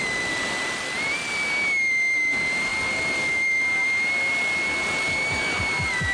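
FPV quadcopter's motors whining at a steady high pitch over a hiss; the pitch steps up slightly after about a second and a half and drops back near the end.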